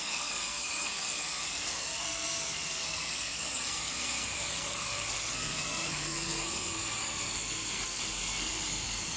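A steady, loud whirring hiss from a small motor running without a break, with a faint wavering whine over it.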